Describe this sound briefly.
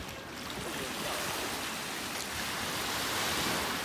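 Choppy harbour water washing and wind on the microphone.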